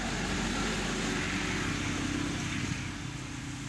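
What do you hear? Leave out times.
A steady engine hum from a motor vehicle running nearby.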